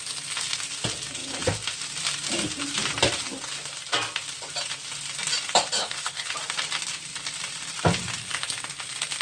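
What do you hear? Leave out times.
Fried rice sizzling in a wok while a wooden spatula stirs and tosses it, scraping and knocking against the pan at irregular moments.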